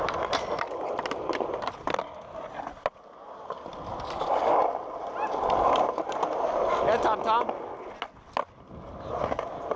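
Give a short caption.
Skateboard wheels rolling on smooth concrete, a continuous rumble that swells and fades as the board picks up and loses speed through the transitions, with frequent sharp clicks and knocks from the board.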